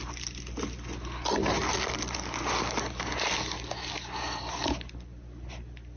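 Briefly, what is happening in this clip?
Packing material being handled as a small parcel is unwrapped: bubble wrap and paper crinkling and tearing against a cardboard box.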